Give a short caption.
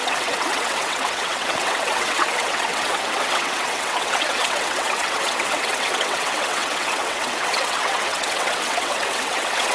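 Open stream water flowing steadily: an even, continuous rush of running water with little low rumble.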